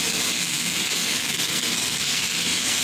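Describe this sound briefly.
Food frying in a pan: a steady, even sizzle.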